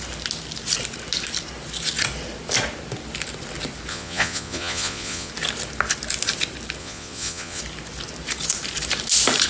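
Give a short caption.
Hands squeezing, stretching and pulling apart sticky white slime with crushed lipstick pieces mixed in: irregular wet crackles, small pops and tearing sounds, with a few sharper pops standing out.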